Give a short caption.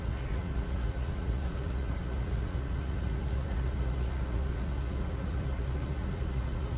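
Steady rumble of a coach bus driving, heard from inside the cabin: engine and road noise with a faint steady whine over it.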